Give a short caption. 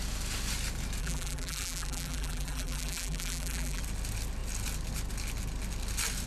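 A heavy camper van under way: a steady low rumble of engine and road, with scattered crackles and rattles over it.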